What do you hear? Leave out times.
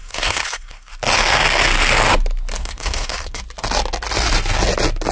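Round Velcro hook-and-loop patches being peeled off a fabric board, one after another: a run of crisp ripping tears with a few short pauses between.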